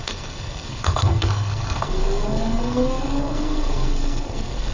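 A few sharp metal clicks and knocks as ground coffee is spooned into the espresso machine's portafilter, then the espresso machine's pump humming while it pulls the shot, its pitch rising slowly before fading out near the end.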